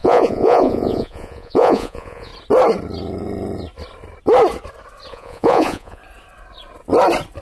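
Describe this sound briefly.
Kangal shepherd dog barking angrily and without let-up.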